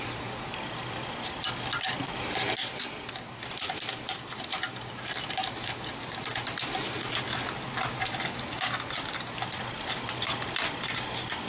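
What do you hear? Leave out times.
Scattered small plastic clicks, taps and rattles as wire connectors are unplugged and a wiring harness is handled inside a Stellant contrast injector head. The clicks come in short clusters over a faint steady low hum.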